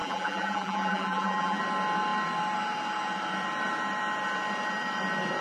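High shear batch mixer running steadily: its electric motor and rotor make a constant hum with a steady whine of several high tones over a hiss.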